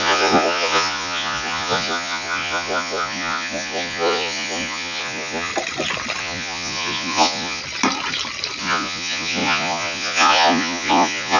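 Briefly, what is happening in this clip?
A large pan of mung bean soup bubbling at the boil over a wood fire, a steady watery bubbling.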